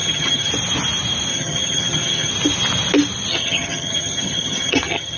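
Two sharp machete chops into a green coconut's husk, about three seconds in and again nearly two seconds later. A steady high-pitched whine runs underneath.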